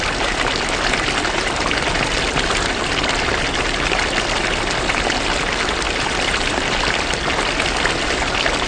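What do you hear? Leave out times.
Fountain water splashing steadily into its basin: an even, unbroken rush with fine droplet splashes throughout.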